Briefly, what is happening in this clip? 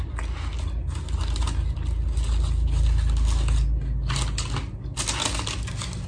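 Chewing crunchy nacho chips, with scattered crisp crunches.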